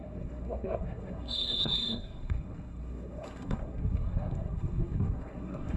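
A referee's whistle blows once, a steady shrill tone about half a second long, signalling the serve. A sharp smack of a hand striking the ball comes a couple of seconds later, over a low murmur of spectators' voices.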